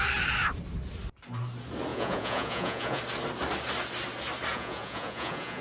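Pet grooming blower running through its hose, a steady rushing hiss of air with a low motor hum, starting about a second in as it blows the dirt out of a bichon's coat.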